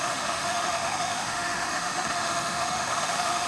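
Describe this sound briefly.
Handheld gas torch burning with a steady roaring hiss and a faint whistling tone while heating a seized refrigerator ice auger motor.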